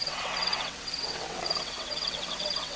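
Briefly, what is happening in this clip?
Outdoor chorus of small calling animals.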